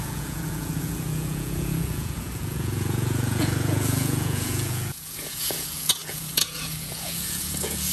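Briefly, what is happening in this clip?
Metal spatula scraping and clinking against a steel wok as pork and chilies are stir-fried, sizzling in the oil. A low rumble runs underneath.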